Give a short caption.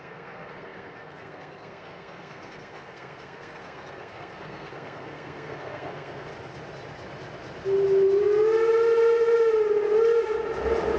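German class 50 steam locomotive 50 2179 drawing nearer, growing slowly louder.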